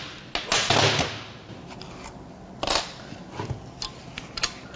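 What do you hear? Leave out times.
Sharp metallic knocks and clanks from tools and an aluminium cylinder head being worked on and moved around on a metal bench during valve removal. There are about a dozen separate strikes.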